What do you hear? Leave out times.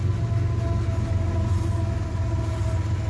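A diesel freight locomotive's multi-note air horn sounds several long blasts.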